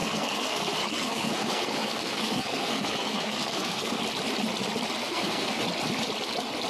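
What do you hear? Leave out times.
Shallow mountain stream running and babbling over stones, a steady rush of water.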